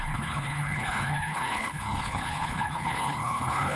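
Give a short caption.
A Stock Car Brasil race car's V8 engine, heard from inside the cockpit, runs hard at steady high revs.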